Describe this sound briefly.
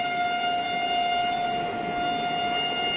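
Express train coaches rushing past at moderate speed with a steady noise of wheels on rail.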